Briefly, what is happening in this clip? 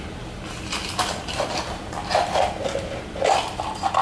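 Plastic Easter egg being handled and opened: a series of sharp plastic clicks and knocks.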